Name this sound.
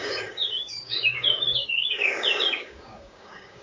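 breathing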